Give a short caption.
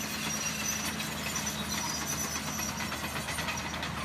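Heavy machine's engine running steadily under load, with clatter over the top.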